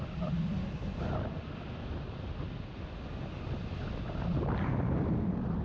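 Wind buffeting the camera's microphone on a paraglider in flight: a loud, steady low rumble that swells about half a second in and again from about four and a half seconds in.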